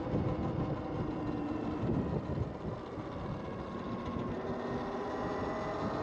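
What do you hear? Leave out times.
Talaria Sting TL4000 electric motorbike under way.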